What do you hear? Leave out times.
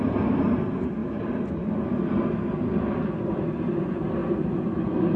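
Twin-engine jet airliner passing low overhead.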